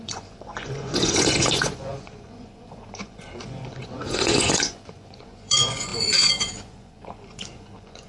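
Soup slurped off a spoon: three short wet slurps a few seconds apart, the last one sharper with a whistling hiss.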